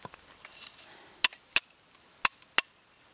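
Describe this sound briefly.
Small axe splitting short lengths of dry firewood.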